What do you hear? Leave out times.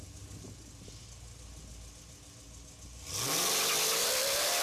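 Dodge Challenger drag car idling at the starting line with a low rumble.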